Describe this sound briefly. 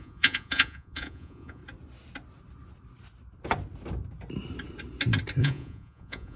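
Metal-on-metal clicks and clinks of a wrench working a torque-converter bolt on the flexplate as it is loosened.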